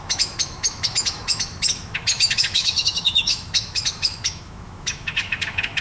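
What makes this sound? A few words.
songbird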